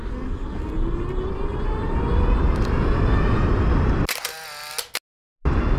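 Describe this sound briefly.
Electric drive of a petrol scooter converted with a STARYA kit accelerating hard from a standstill: a faint whine rises steadily in pitch under heavy wind noise on the microphone.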